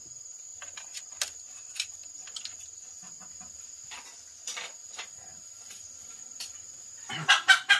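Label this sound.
rooster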